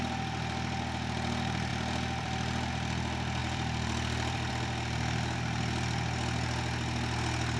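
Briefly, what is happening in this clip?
Mahindra 275 DI tractor's three-cylinder diesel engine running steadily under load as it pulls a cultivator through a flooded paddy field.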